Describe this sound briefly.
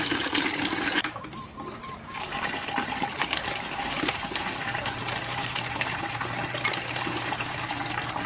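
Water gushing from a cast-iron hand pump's spout into a plastic bucket as the pump handle is worked up and down.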